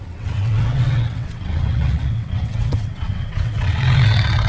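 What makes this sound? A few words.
dump truck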